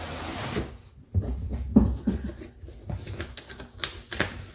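Cardboard mailing boxes being handled: a sliding rub, then scattered knocks and taps, with a sharper knock near the end.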